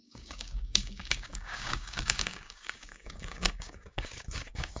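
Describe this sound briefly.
A sheet of printing paper being handled and peeled off a painted gel plate: crinkling and crackling with many sharp little clicks as it comes away from the tacky acrylic paint.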